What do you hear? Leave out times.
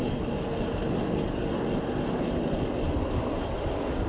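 Steady rumble of street traffic and wind buffeting the microphone, heard from a moving bicycle in city streets.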